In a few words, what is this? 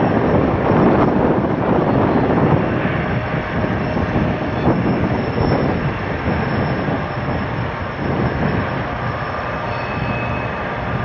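diesel locomotive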